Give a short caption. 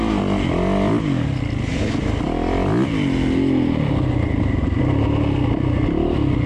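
Dirt bike engine under hard riding.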